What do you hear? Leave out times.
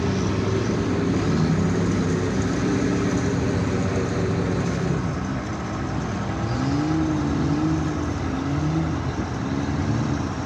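Crawler bulldozer's diesel engine working in mud, its pitch rising and falling again and again as it is throttled up and down.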